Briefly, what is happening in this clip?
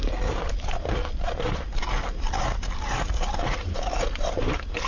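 Close-miked crunching and chewing of a mouthful of refrozen freezer frost: a dense, continuous run of small crisp crackles.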